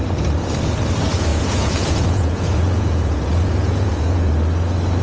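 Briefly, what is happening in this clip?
An ATV engine running at a steady, low drone as the quad rides along a muddy trail.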